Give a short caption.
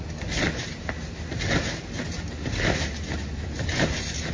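Bouncing on a wet trampoline.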